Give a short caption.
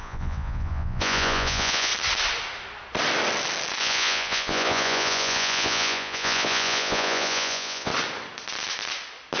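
Pyroland '4 vor 12' consumer firework battery (cake) firing a long volley of shots and bursts.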